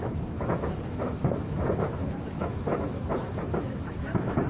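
Fireworks bursting: a steady crackling hiss with a run of sharp bangs, the loudest a little under one and a half seconds in and three more close together near the end.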